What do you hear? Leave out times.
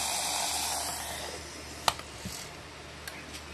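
Electric milk frother whisking heavy cream: a swishing hiss that swells.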